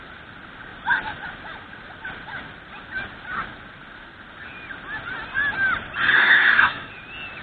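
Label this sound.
animal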